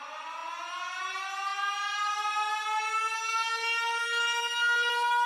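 A siren winding up, its wail rising steadily in pitch for about four seconds and then holding one loud, steady tone.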